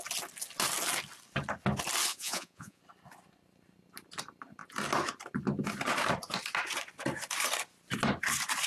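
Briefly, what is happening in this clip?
Plastic shrink-wrap crinkling and tearing as a sealed box of trading cards is slit open with a utility knife.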